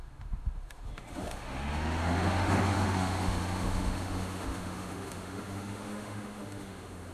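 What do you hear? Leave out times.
Ryobi 40V brushless 20-inch cordless mower starting after a few clicks.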